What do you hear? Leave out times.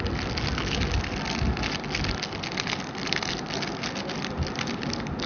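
Plastic wrappers of Sooper biscuit packets crinkling and crackling in the hands, close to the microphone, in irregular bursts.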